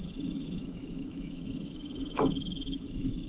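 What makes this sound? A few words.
insect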